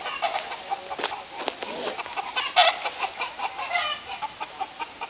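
Chickens clucking in a string of short calls, loudest about three seconds in.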